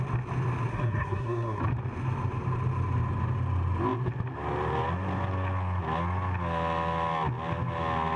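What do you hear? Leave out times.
Racing powerboat's engine running hard at full speed, its pitch wavering and dipping now and then as the hull rides over the waves, with rushing water and wind.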